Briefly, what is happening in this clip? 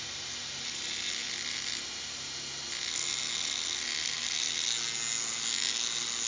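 Small handheld rotary tool running with a pink abrasive drum bit, grinding against a diecast model car's body. The motor runs steadily while the scratchy grinding gets louder and softer several times as the bit is pressed on and eased off.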